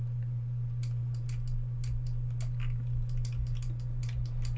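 Scattered, irregular clicks of a computer keyboard and mouse being operated, over a steady low hum.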